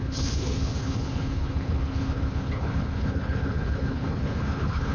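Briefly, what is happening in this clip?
Amtrak GE Genesis diesel locomotive idling, a steady low rumble with a constant hum.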